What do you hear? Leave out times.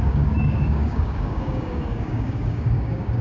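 Road traffic on a city street: a steady low rumble of passing vehicles.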